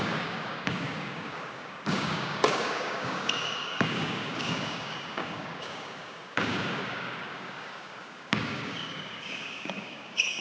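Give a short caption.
Basketball bouncing on a hardwood gym floor, with many sharp impacts at irregular spacing that echo in the large gym. Short high squeaks of sneakers on the court come and go between the bounces.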